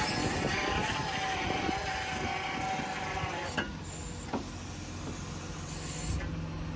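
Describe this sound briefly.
Diesel truck engine (6.7 Cummins inline-six) running steadily under the boom's hydraulics while the Altec AT37G boom is worked from the lower controls.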